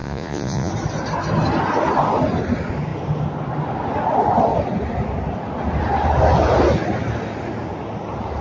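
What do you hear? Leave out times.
Road traffic: cars driving past on a highway one after another, each swelling up and fading away as it goes by, about six passes in all.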